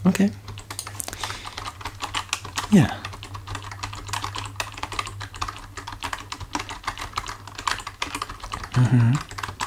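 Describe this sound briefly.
Typing on a computer keyboard: a steady run of quick, soft key clicks.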